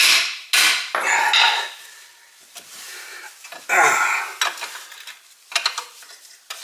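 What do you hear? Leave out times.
Hammer striking a wrench to break loose a rusty brake caliper bolt.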